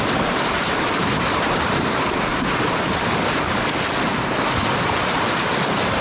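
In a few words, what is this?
river water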